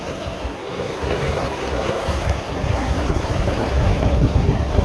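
Small waves washing against a rocky shore, with wind rumbling on the microphone.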